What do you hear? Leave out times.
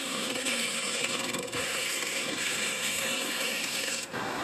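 Wood lathe roughing a square blank down to a cylinder with a one-inch skew chisel: a loud, continuous rough cutting of steel on spinning wood over the motor's steady hum, broken by short gaps as the tool lifts off.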